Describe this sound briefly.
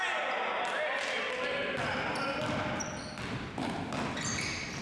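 Pickup-style basketball game in a large gym hall: the ball bouncing and players' sneakers and footsteps on the hardwood court, with indistinct shouts from the players.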